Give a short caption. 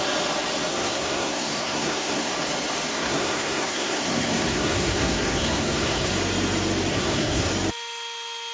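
Air plasma cutter (Hynade CUT60DN) on a CNC table cutting steel plate.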